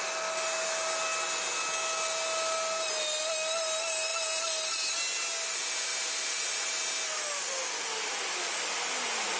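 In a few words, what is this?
router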